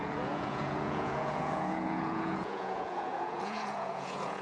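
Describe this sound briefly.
Historic 1960s racing cars' engines, a Porsche 356 among them, running hard past the trackside one after another, their pitch climbing under acceleration and falling away as they lift and pass.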